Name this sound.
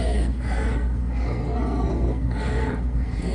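breathing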